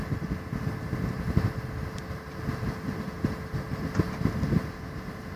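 Deutz-Fahr Topliner 4075 combine harvester running with its Geringhoff header: a steady machine hum with a constant whine, broken by irregular low thumps of wind on the microphone.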